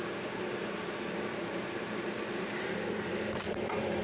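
Steady hum of an electric fan running. Near the end there are a few sharp clicks and knocks as the phone is handled and moved.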